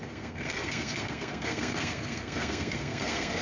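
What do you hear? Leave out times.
Wrapping paper being torn open and crumpled by hand: irregular ripping and rustling strokes that come and go throughout.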